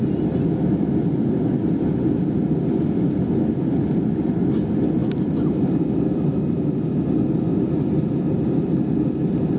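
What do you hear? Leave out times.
Steady rumble of engine and airflow noise inside the cabin of an Airbus A320 with CFM56-5B engines, holding an even level throughout.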